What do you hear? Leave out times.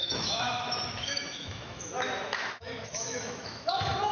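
Basketball bouncing on a hardwood gym floor with players' voices calling out during play, all echoing in a large hall.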